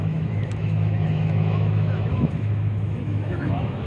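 A low engine running steadily, with a brief thump a little past halfway.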